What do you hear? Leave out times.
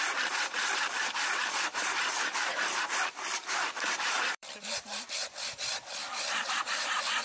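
Hand saw cutting through a wooden log in quick, regular back-and-forth strokes.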